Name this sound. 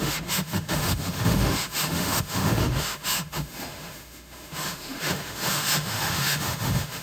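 sponge scrubbing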